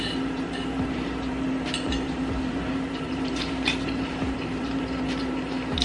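Someone taking a bite of stuffed potato and chewing: soft, scattered clicks of a fork and mouth sounds over a steady low hum.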